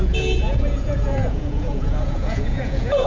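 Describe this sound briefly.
Car horns honking among a line of vehicles: four honks.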